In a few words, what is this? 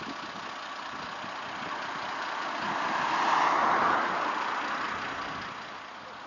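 truck engine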